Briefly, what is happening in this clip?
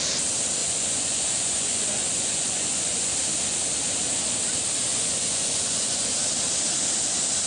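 Large river waterfall cascading over rock.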